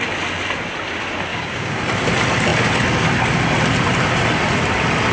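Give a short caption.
Boat engine running over a wash of water and wind noise.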